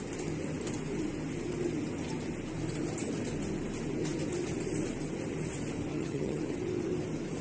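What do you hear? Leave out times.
Fancy pigeons cooing together, a steady run of overlapping coos without a break.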